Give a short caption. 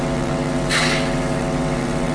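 Steady electrical mains hum with its overtones.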